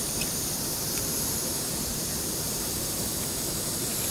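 Steady, faint background hiss of room noise with no distinct event.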